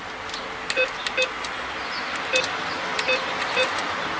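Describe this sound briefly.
ATM keypad beeping as keys are pressed: about six short beeps at uneven intervals, over steady traffic noise.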